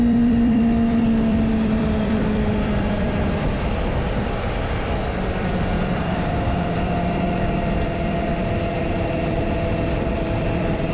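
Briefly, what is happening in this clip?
Kawasaki Ninja ZX-25R's 249 cc inline-four engine running at steady cruising revs under heavy wind rush on the microphone.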